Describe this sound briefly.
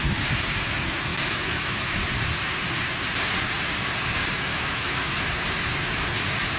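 Muddy floodwater rushing down a street in a heavy rain and hailstorm, making a steady, loud roar of water.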